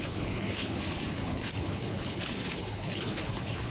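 Trampoline bouncing with a trampoline scooter: light clicks and creaks roughly once a second as the rider bounces on the mat, over a steady low hum, with a sharp knock at the very end.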